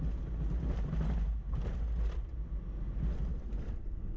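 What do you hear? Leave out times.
Off-road vehicle driving along a rough dirt track: a steady low rumble with a few sharp knocks as it goes over bumps.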